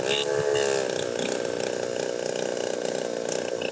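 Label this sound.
motorcycle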